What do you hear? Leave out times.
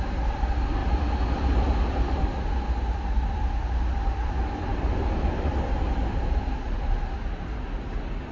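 A train passing by.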